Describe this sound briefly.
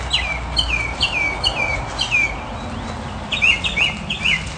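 A songbird singing in quick runs of repeated chirping notes, phrase after phrase, over a faint low rumble.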